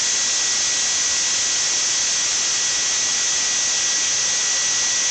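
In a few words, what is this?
CNC router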